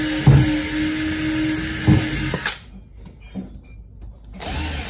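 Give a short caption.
Cordless drill boring into a 3-inch plastic pipe, run in three bursts.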